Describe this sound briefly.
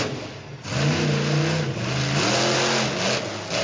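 Monster truck engines revving hard in repeated surges, the pitch climbing and falling, with short drops where the throttle comes off.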